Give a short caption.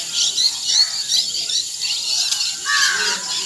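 Many small birds chirping together, a dense chatter of short high calls.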